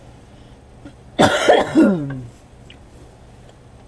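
A person coughing: two coughs in quick succession about one and a half seconds in, the second trailing off in a falling, throaty sound.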